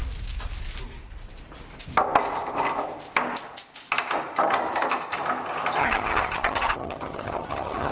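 A metal chain clinking and rattling against metal door pull handles as it is looped through them to chain the double doors shut. The clinking starts about one and a half seconds in and goes on in quick, irregular bursts.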